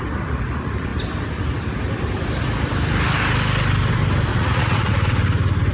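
A motor vehicle's engine running with a low rumble, growing louder about two and a half seconds in as it passes.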